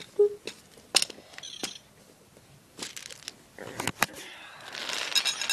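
Scattered light clicks and knocks of small plastic toy figures being handled and knocked together, with a short rustling, clinking patch near the end.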